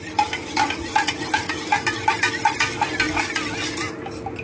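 Steel spoon stirring agar-agar powder into a little cold water in a stainless steel tumbler, clinking and scraping against the metal sides about four times a second, easing off near the end. The agar-agar is being dissolved in cold water before it goes into the boiling water. A faint steady hum runs underneath.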